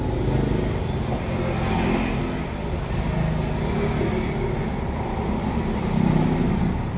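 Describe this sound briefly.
Low rumble of road traffic, swelling and fading a few times.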